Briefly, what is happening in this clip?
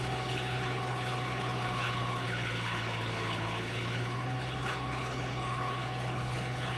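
Summit TX25 compact tractor engine running steadily under load as it pulls a ditch-digging box scraper through dirt.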